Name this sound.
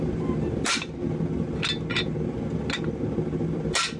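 hammer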